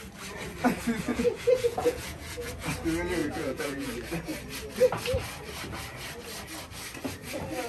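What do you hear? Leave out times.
Quick, regular rasping strokes of a blade working a singed cow's head, scraping or sawing at the charred skin and bone.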